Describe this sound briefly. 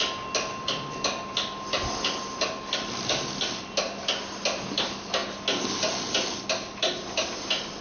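18th-century Jaquet-Droz 'Zappler' table clock.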